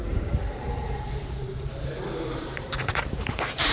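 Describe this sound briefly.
A key-card-locked glass entrance door being unlatched and pushed open.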